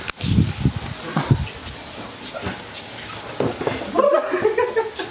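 Two men scuffling and wrestling: thumps and shuffling over a steady hiss, with a yell about four seconds in.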